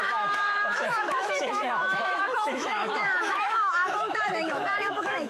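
Several voices talking and exclaiming over one another: lively group chatter.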